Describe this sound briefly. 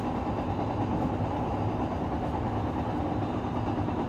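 Diesel railcar running along the track, heard from on board: a steady rumble with a constant hum.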